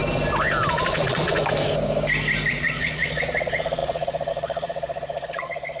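Night ambience of frogs and insects chirping, with rapid repeated chirps and a long pulsed trill, and one rising-and-falling call about half a second in. The whole chorus fades out steadily.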